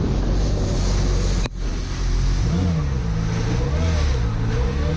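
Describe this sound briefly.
Kawasaki jet ski running at speed on open water.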